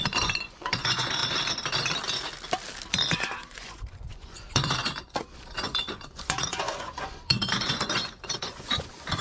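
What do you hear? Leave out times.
Empty glass bottles and aluminium cans tossed one after another onto a heap of bottles and cans, clinking and clattering over and over, with rubbish in the bin being rummaged through between throws.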